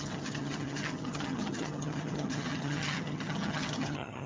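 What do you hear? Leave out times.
Industrial shredder's toothed rotors chewing up electric fans and small appliances: continuous cracking and crunching of plastic and metal over the drive's steady hum.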